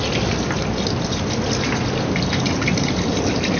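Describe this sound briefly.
Water poured from plastic bottles onto sand in two clear chambers, a steady splashing trickle.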